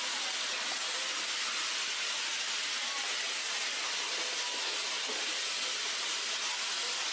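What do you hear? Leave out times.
Steady hissing running noise of a model railway layout in operation: small model trains rolling on their tracks.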